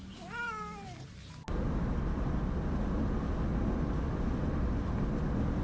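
A cat in a plastic pet carrier meows once, a single call that rises and then falls, under a second long. About one and a half seconds in, a louder steady rumble of road and engine noise inside a moving car starts suddenly and carries on.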